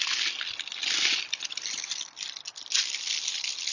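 Thin plastic bag crinkling and rustling as it is handled and bell peppers are pulled out of it, with many quick crackles.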